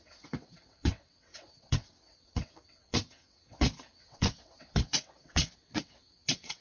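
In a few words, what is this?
knocks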